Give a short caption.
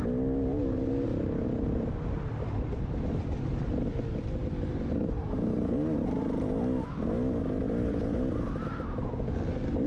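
Two-stroke engine of a KTM 300 XC-W dirt bike, heard from on board, revving up and down again and again as it is ridden hard along a trail.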